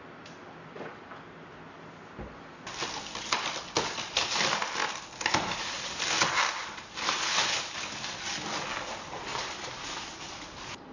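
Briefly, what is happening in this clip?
Plastic film and foam wrapping being torn and crumpled off a wooden tabletop.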